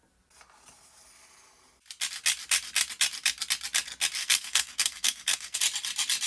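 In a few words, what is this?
scrubbing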